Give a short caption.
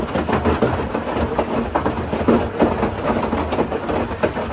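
Bosch Series 6 i-dos front-loading washing machine's drum turning the wet wash load during the wash phase: a churning swish of water and clothes over a low motor hum.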